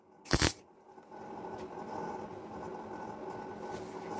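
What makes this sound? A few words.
MIG welder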